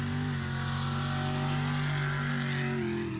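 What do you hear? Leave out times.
A pickup truck's engine at full throttle on a mud drag run: the pitch climbs quickly as it accelerates, holds high.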